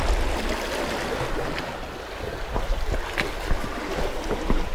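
Sea washing against the rocks, with wind buffeting the microphone as a low rumble and a few small sharp clicks and taps.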